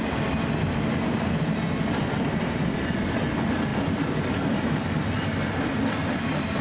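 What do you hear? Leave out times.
Long intermodal freight train of double-stack well cars rolling past close by: a steady, loud rumble and clatter of steel wheels on rail, with occasional thin high squeals.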